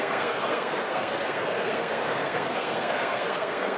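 Steady babble of a festival crowd: many people talking at once, with no single voice standing out.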